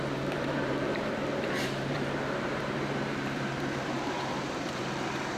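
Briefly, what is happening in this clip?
A steady low mechanical hum over even background noise.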